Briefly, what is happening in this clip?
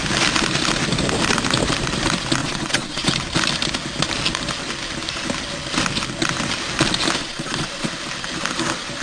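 Mountain bike rattling and clattering over a rough, rocky downhill trail: a dense, continuous stream of knocks and clicks.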